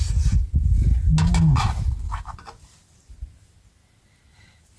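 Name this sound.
animal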